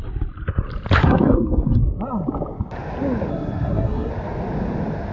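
Splashing and gurgling water heard with the camera at and under the surface of a waterfall's plunge pool, muffled and dull. About two and a half seconds in it gives way suddenly to the steady rush of the La Fortuna waterfall.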